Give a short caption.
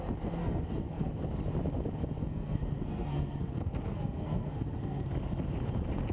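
Honda CBR1000RR inline-four engine running under heavy wind rush on the rear-facing camera's microphone.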